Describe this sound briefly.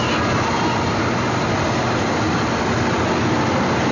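JR Hokkaido KiHa 183-5200 'North Rainbow Express' diesel multiple unit rolling slowly at the platform, with a steady noise of its diesel engines and wheels on the rails.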